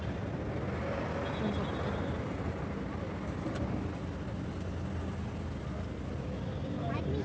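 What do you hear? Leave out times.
Car cabin noise while driving slowly: a steady low engine and road rumble heard from inside the car.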